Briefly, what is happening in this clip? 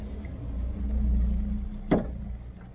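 Car standing in traffic with its engine idling, a low steady hum. Over it come sharp taps of heavy raindrops striking the car.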